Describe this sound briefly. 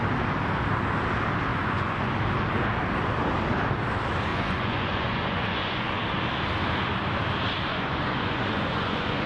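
Embraer E190 regional jet's twin GE CF34 turbofan engines at taxi thrust: a steady jet roar.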